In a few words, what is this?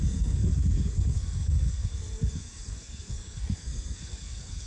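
wind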